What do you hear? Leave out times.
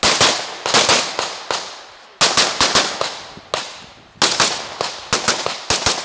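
Open-division competition pistol fired in fast strings of shots, clusters of two to six sharp reports with short pauses between as the shooter moves from one shooting position to the next, each report ringing out briefly.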